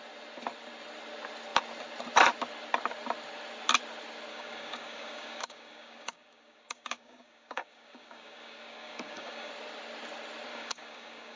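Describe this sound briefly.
Screen mesh and wooden frame parts being handled on a workbench.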